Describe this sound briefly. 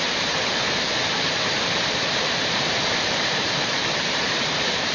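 Running water: a steady, even rush with no separate splashes or drips standing out.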